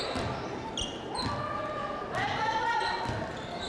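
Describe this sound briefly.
A basketball being dribbled on a hardwood gym floor, with scattered voices of players and spectators in a large gymnasium.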